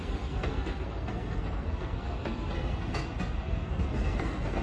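Electric commuter train approaching along the tracks, a steady low rumble with a few sharp clicks from the wheels and rails, growing slightly louder near the end.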